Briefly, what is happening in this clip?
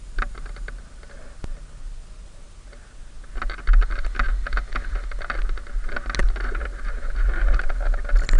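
Wind buffeting the microphone of a helmet-mounted camera during a paraglider launch and takeoff.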